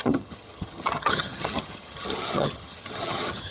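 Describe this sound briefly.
Wooden boards knocked and set down on a timber frame: a series of knocks.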